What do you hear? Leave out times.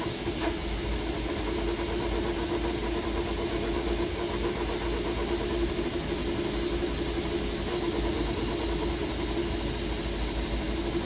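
Creality Ender 3 V3 KE 3D printer running a print.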